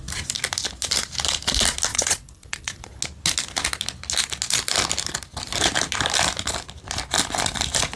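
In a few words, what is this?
foil wrapper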